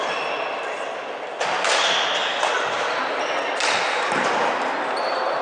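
Badminton racket strikes on a shuttlecock, two sharp hits about two seconds apart that ring on in a large sports hall. Short high shoe squeaks on the wooden court and a steady hall murmur run underneath.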